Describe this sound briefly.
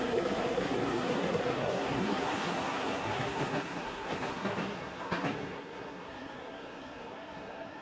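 Electric commuter train pulling out of the platform.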